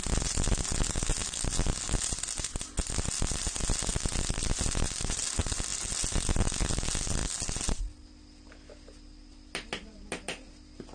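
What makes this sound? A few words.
welding arc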